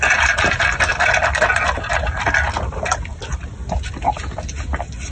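A dog eating treats off a wooden board: faint licking, chewing and snuffling with small clicks, busiest in the first half and thinning to scattered clicks near the end.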